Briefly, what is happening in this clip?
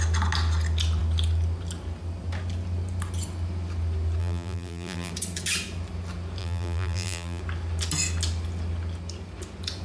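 Eating noodles with a fork: scattered sharp clicks and scrapes of the fork on the plate, with chewing, over a steady low hum.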